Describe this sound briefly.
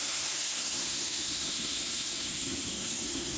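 Truck engine idling, driving a York AC compressor converted to pump air.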